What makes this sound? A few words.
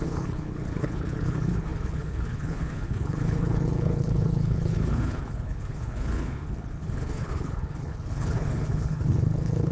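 ATV engine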